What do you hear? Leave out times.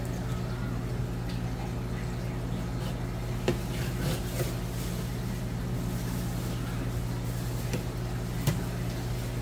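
Steady low machine hum, with scattered sharp clicks and taps of a knife on a plastic cutting board as a flatfish fillet is skinned and trimmed.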